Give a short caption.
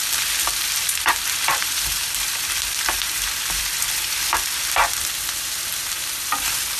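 Onions, garlic and beef sizzling in a nonstick frying pan, with a steady hiss and frequent sharp taps and scrapes of a wooden spatula stirring them.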